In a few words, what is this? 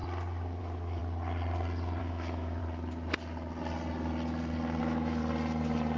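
golf club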